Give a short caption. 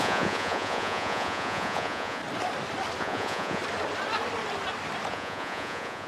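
Water splashing as a swimmer strokes through an indoor pool.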